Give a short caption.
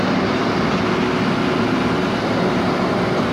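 Small car ferry's engine running steadily during the crossing, a loud even drone with a low hum.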